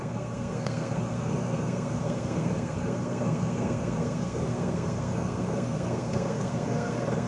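A steady low mechanical hum with a dense rumble underneath.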